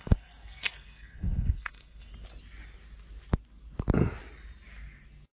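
Steady high-pitched drone of insects, with a few sharp clicks and two dull thumps about one and four seconds in.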